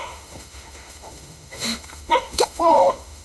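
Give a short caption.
Goats calling.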